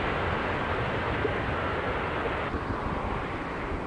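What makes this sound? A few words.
jet engine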